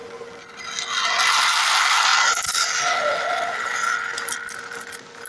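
Rope running through a metal pulley and carabiners as a rider on a rope river-crossing line is hauled in to the anchor: a rushing scrape that swells for about three seconds, with light metallic clinks of the rigging.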